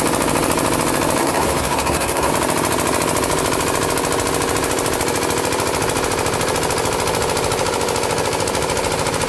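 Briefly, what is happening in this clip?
Small engine of a truck-mounted power sprayer pump running steadily with a rapid pulsing beat as it pumps sanitizer out through a spray hose.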